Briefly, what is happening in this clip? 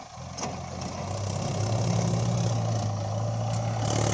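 Mahindra Arjun 555 DI tractor's diesel engine running under load as it pulls a trolley heaped with sand.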